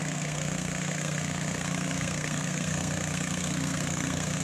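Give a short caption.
Small garden-tractor engine running steadily under load as it drags a weight sled.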